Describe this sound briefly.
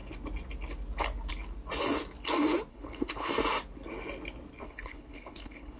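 A mouth slurping in zhajiang noodles.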